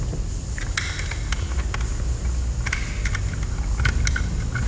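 Scattered light clicks and ticks of hands working small parts on a stripped-down STIHL FS 220 brushcutter engine, pulling a wire loose from the crankcase. A few sharper clicks stand out among them, about a second in and again around three and four seconds.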